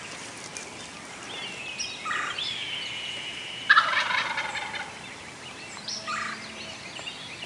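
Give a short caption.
Wild turkey gobbler gobbling.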